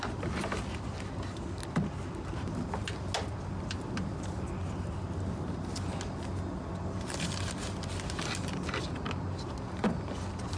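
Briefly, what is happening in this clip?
Handling of a plastic headlight housing and its wiring connectors, with scattered sharp clicks and knocks, about eight in all, at irregular intervals over a steady low background rumble.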